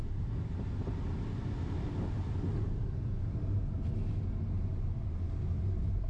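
Steady low rumble inside the cabin of a moving Hyundai Alcazar diesel automatic: diesel engine and road noise while driving.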